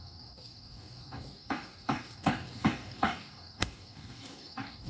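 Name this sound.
hoe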